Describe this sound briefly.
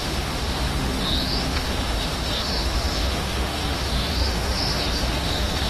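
Low, steady drone of two distant diesel locomotives working together at the head of a tank-wagon train.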